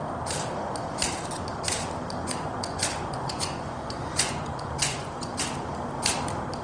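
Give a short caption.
A knife's spine scraped down a ferrocerium rod again and again, throwing sparks onto a bird-nest tinder bundle.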